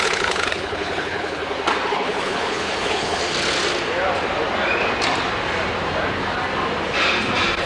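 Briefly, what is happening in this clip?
Warehouse background noise: a steady machine drone with indistinct voices, broken by three short bursts of hiss and a couple of sharp knocks.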